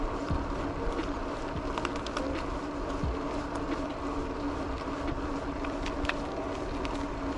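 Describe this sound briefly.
Steady rolling and wind noise from riding a mountain bike, with wind buffeting the microphone, a low steady hum and a few faint clicks and ticks.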